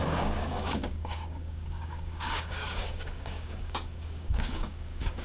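Rigid cardboard gift box being opened: the close-fitting lid slides off with faint rubbing of card on card and a few light ticks, then a soft thump about four seconds in.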